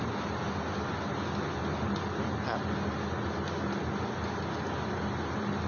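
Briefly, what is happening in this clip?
Steady hum of a running motor with a constant rushing of air, unchanging throughout.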